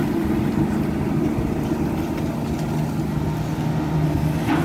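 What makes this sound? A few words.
excavator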